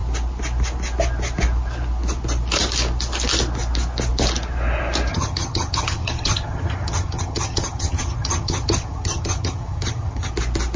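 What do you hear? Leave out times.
Pastel pencil scratching on Pastelmat in many quick, short strokes, faint, over a steady low hum.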